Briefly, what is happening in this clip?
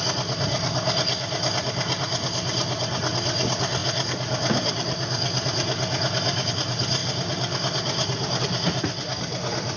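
WDM3A diesel-electric locomotive's ALCO 251 engine chugging steadily under load, heard from a coach of the train it is hauling, with wheels clattering on the rails.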